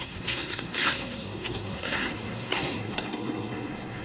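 Steady high-pitched insect chirring, with a few light clicks about half a second, one second and near three seconds in.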